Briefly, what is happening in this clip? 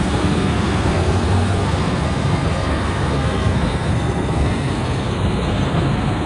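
Busy city road traffic passing steadily: a low engine hum under a constant wash of tyre and air noise.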